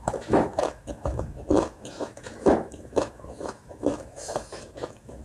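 A person biting into and chewing chunks of dry clay, an irregular series of crisp crunches, the loudest about a half, one and a half and two and a half seconds in.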